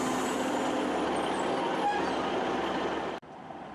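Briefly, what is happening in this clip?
Class 150 diesel multiple unit running into a station and standing at the platform, its underfloor diesel engines droning steadily.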